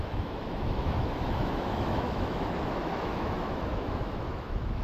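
Small surf waves washing onto a shingle beach, a steady rushing wash, with wind buffeting the microphone.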